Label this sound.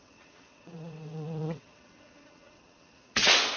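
gunshot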